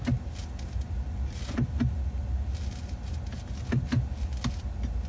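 Clicks of a BMW iDrive rotary controller being turned and pressed to move through the navigation menu: three pairs of sharp clicks about two seconds apart, over a low steady hum.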